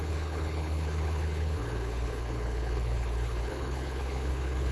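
Handheld hair dryer blowing steadily, an even rush of air and motor noise, while blow-drying and combing up a short haircut.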